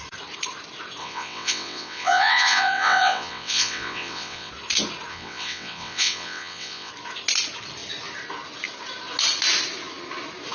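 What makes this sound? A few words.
airsoft magazine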